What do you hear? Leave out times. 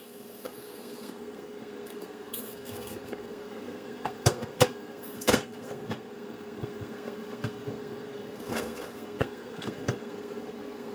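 TIG welding arc on aluminium.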